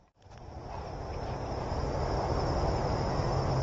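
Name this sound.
insects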